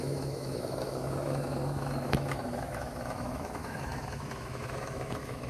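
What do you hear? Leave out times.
Lima OO gauge model GWR diesel railcar running slowly on its track.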